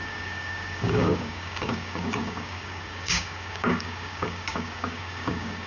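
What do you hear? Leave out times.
K'nex plastic parts clicking and knocking as they are handled and snapped together.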